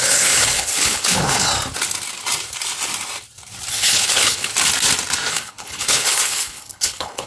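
Thin decoupage paper rustling and crinkling as it is handled, folded and cut with scissors, loudest about a second in and again around four to five seconds in.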